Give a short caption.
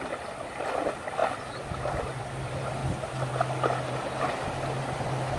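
A horse wading through a shallow river, its legs sloshing and splashing through the water with scattered small splashes.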